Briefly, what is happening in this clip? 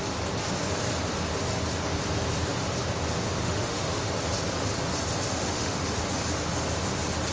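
Steady interior running noise of an H set (OSCAR) double-deck electric multiple unit under way between stations: a constant low rumble from the running gear on the track, with no breaks or sudden events.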